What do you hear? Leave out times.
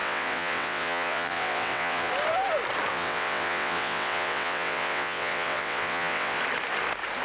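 A large hall audience applauding steadily without a break, with a few voices calling out above the clapping now and then.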